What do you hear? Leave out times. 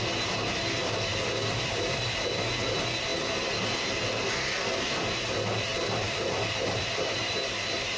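Electric mixer running steadily, its beaters whisking cake batter in a bowl.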